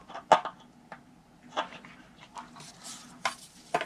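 Light handling noise: about half a dozen short clicks and taps, with faint rustling between them, as hands move a model airplane tail surface and a clear plastic square to check that the hinge is square.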